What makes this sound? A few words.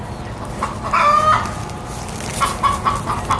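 chicken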